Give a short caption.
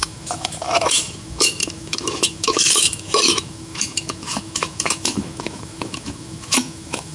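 A metal mason jar lid and screw band being handled and screwed onto a glass jar: irregular clicks, clinks and brief scrapes of metal against glass.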